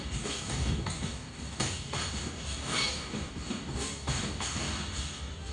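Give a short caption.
Freight container wagons rolling past on steel rails, wheels clattering over the rail joints.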